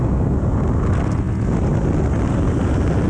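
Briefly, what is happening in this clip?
Heavy wind noise over the microphone at speed.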